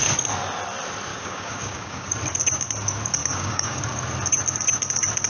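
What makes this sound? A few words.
car engine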